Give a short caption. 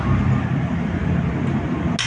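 Hand hammer striking a steel universal-joint yoke of a propeller shaft on a steel anvil block, metal on metal with a short ring, while the joint's cross and bearing cups are being knocked in or out.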